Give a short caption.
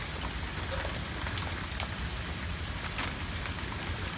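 Steady rain falling, with scattered sharper ticks of individual drops.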